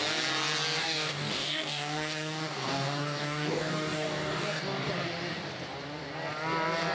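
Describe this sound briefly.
Several 250 cc crosscart racing engines at high revs, their pitches overlapping and rising and falling again and again as the drivers work the throttle and shift gears through the corners.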